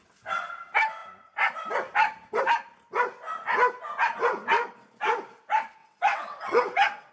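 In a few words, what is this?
dog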